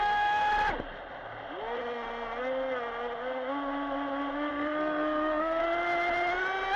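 RC speedboat's Leopard 2000kv brushless motor whining under throttle, heard from on board with water rushing along the hull. The pitch drops sharply about half a second in as the throttle comes off, then climbs steadily as it is wound back up, and steps up to full speed near the end.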